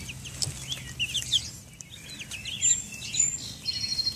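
Young chickens, about seven weeks old, peeping and cheeping: many short, high chirps overlapping one another.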